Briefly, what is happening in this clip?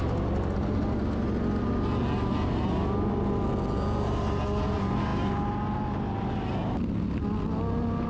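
Several Harley-Davidson motorcycle engines running together and being revved, their pitch rising and falling again and again over a steady low rumble.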